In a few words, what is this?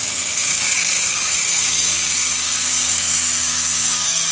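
angle grinder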